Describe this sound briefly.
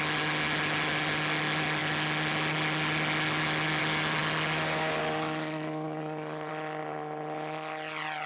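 Pulsejet engine of a World Models TameCat RC plane running, one loud, steady low note with strong overtones.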